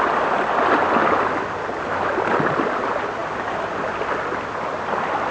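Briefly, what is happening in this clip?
Sea water washing against a rocky shore, a steady rushing that swells and eases.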